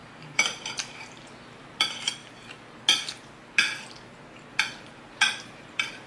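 Metal spoon scraping and clinking against a ceramic plate while scooping macaroni with meat sauce, about seven short strokes roughly a second apart.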